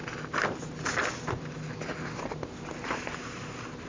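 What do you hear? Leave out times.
Sheets of paper rustling and pages being turned, in short irregular bursts, over a faint steady low hum.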